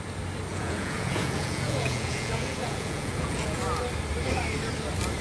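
A truck engine idling with a steady low hum, under indistinct talk from a group of people.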